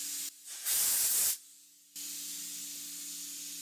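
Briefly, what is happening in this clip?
Steady low workshop hum, with faint clicks and rubbing as small steel collet blanks are handled and worked in a bench vise.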